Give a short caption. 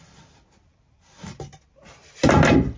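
Wooden boards knocked and set down on a plywood floor: four loud knocks spread through.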